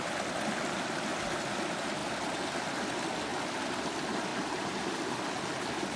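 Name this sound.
stream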